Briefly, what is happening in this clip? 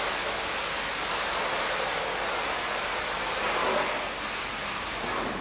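BETE HydroWhirl Orbitor rotary jet tank-cleaning nozzle spraying cold water at about 45 psi against the inside of a tank.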